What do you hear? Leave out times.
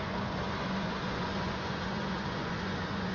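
Old Claas self-propelled combine harvester running at work cutting barley.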